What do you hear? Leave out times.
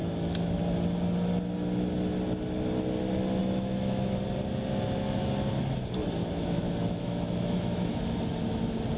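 Engine-swapped BMW accelerating at full throttle from a standstill, heard from inside the cabin. The engine note climbs in pitch through each gear and drops at each upshift, several times, and each gear runs longer than the last.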